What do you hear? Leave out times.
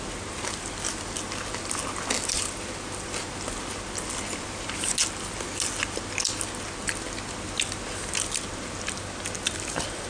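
Close-miked eating: french fries and crisp snacks being bitten and chewed, with irregular sharp crunches and mouth clicks over a faint steady low hum.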